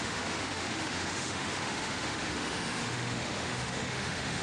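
Steady rushing splash of fountain jets falling into a pool, mixed with city road traffic; a low engine hum swells about three seconds in.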